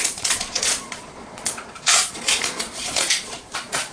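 A hockey card pack's wrapper crinkled and torn open, then the cards slid out and handled, in short scratchy rustles with a louder rip about two seconds in.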